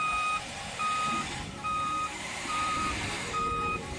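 Pickup truck's reversing beeper beeping evenly, five beeps a little under a second apart, over the low rumble of its engine as it backs up.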